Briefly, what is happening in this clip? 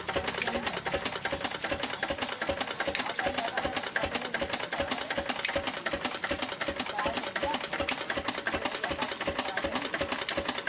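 Lister-type single-cylinder stationary diesel engine running steadily with a fast, even clatter, driving a poha (flattened rice) machine by belt.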